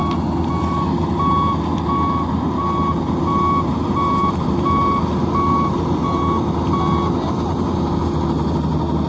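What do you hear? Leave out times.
Maxxi NDR85 combine harvester's diesel engine running steadily as it harvests rice.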